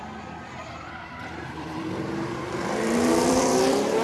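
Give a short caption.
Drift cars' engines revving hard and dropping back as they pass on the track, four loud swells of rising engine pitch with tyre noise mixed in.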